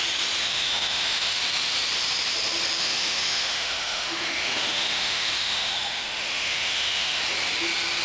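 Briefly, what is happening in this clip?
Several electric 1/10-scale RC off-road buggies racing, their motors and gears giving a high-pitched whine that rises and falls as they accelerate and slow for the corners, over a steady hiss.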